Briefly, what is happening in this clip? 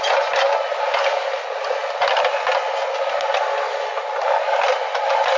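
JCB 3DX backhoe loader's diesel engine running under load while the backhoe digs and lifts a bucket of soil, with repeated sharp clanks and knocks from the arm and bucket.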